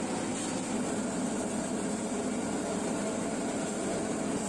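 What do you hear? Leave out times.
Steady, loud rushing noise with no rhythm or pitch changes, running on unchanged while the pork boils in the pressure cooker.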